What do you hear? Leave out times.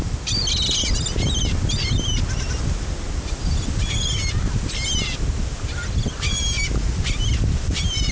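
Gulls calling over and over in short, high, squealing cries, many in quick succession, over a low rumble of wind and surf.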